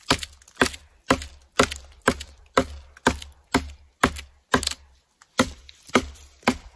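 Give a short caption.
Worktuff / Aurora Borealis Wolverine knife chopping into dead wood.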